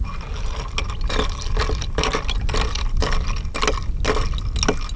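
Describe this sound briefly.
Metal spoon stirring ice in a cut-glass tumbler.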